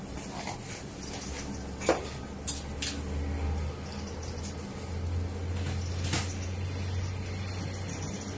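Laundry being handled on a metal clothes-drying rack: a few light clicks and knocks, the sharpest about one and a half seconds in, over a low steady hum.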